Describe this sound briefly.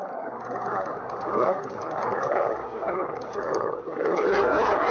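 JASDF F-15J fighter jet's twin turbofan engines roaring in a low flyby and turn.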